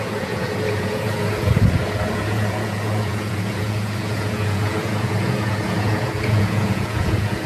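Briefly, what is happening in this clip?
Several electric fans running together: a steady motor hum under the rush of air from the spinning blades.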